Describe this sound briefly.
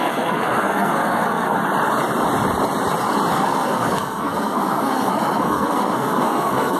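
Mountain creek water rushing down a small rocky cascade, a steady full rush.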